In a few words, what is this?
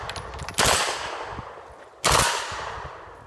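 gun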